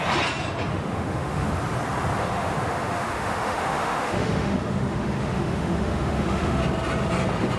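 Freight cars rolling slowly along the track, a steady low rumble of wheels on rail, with a brief hiss under a second in. About four seconds in the rumble grows stronger as the hopper cars roll past close by.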